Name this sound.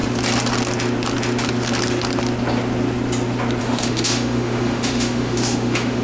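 snack bag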